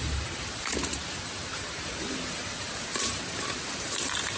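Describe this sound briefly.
Handling noise of a Canik TP9 pistol and its magazine on a wooden table: a series of separate metal clicks and knocks.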